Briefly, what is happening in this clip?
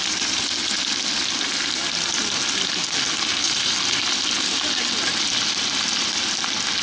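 Vegetables and bacon sizzling in oil in a small cast-iron skillet on a gas camping stove.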